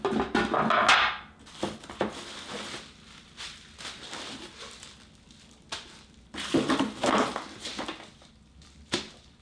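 Bubble wrap and cardboard packaging crinkling and rustling as bubble-wrapped items are handled and lifted out of a cardboard box, in several uneven bursts, the loudest about a second in, with a short sharp click near the end.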